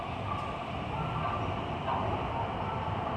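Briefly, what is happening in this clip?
Keio 1000-series electric train pulling out of the platform, its running noise slowly building.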